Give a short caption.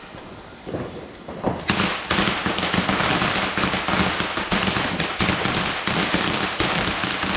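Ground-level fireworks going off: a few scattered cracks.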